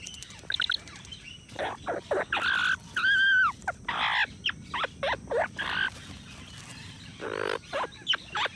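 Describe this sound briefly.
Amazon parrots in an aviary calling: a string of short, separate squawks and chirps, some rising and falling in pitch.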